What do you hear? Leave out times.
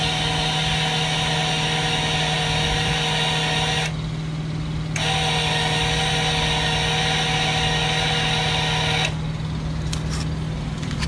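Travel trailer's electric tongue jack motor whining as it raises the trailer's nose for levelling.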